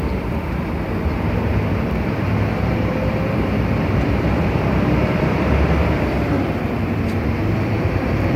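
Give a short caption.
Truck engine and road noise heard from inside the cab while driving: a steady low drone with a faint wavering hum above it.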